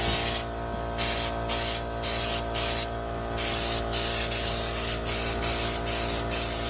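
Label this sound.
spray gun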